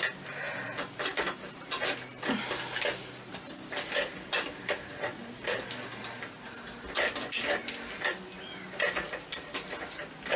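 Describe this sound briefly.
Irregular light clicks and knocks of hard parts as the top section of a flat-pack coat rack is handled and fitted onto its pole.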